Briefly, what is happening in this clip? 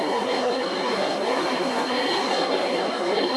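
Electric passenger train running along the platform of an underground station.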